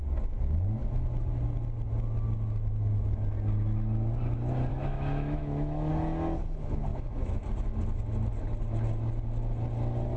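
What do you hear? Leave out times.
Nissan 240SX S13's turbocharged SR20DET four-cylinder engine under way, heard from inside the cabin.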